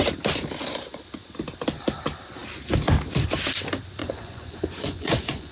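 Scattered clicks and taps of fingers prying and handling a small cardboard toy box while trying to open it, with a cluster of sharper clicks about two and a half seconds in.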